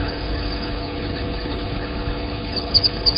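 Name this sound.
animal call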